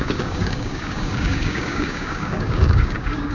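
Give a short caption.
Mountain bike rolling fast down a dirt trail: wind buffeting the microphone over the rumble of the tyres on the dirt.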